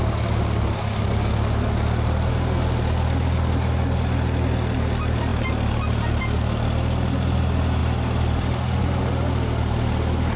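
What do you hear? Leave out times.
John Deere PowerPro tractor's three-cylinder diesel engine running steadily as the tractor drives through deep mud, heard close up from the driver's seat.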